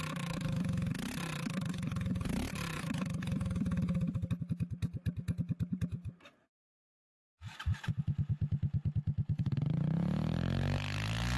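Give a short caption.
Aprilia SR150 scooter's single-cylinder four-stroke engine being revved with no silencer, only the open header stub, in rapid pulsing blips.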